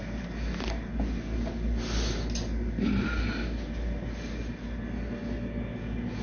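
Room tone with a steady low hum. There is a single click about half a second in, then a brief rustle and a soft bump around one and a half to two and a half seconds in, typical of handling a camera.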